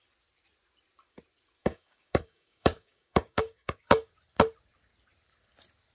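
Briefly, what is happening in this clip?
Blade chopping bamboo.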